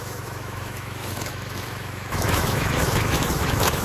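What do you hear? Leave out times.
Walk-behind wheeled string trimmer's small gas engine running steadily as its line cuts through tall grass.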